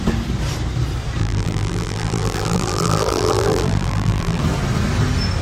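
Street traffic, with a motor vehicle passing close by and loudest about three seconds in.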